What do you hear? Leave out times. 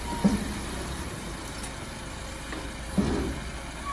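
Heavy dump truck diesel engines running steadily while the tipper beds are raised to unload dirt.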